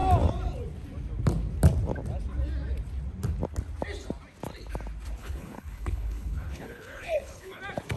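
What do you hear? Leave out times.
Soccer ball being kicked and knocking on turf and boards.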